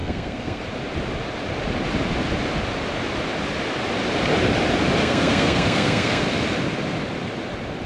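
Sea surf washing in over black lava rocks, one swell building to a peak midway and then subsiding. Wind buffets the microphone.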